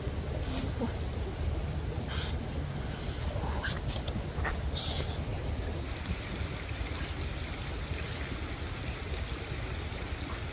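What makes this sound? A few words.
campfire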